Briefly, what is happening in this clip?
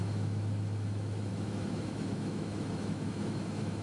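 Steady drone of the Jetstream 31's twin Garrett TPE331 turboprop engines and propellers in cruise flight, heard inside the cabin: a deep hum with higher whining tones.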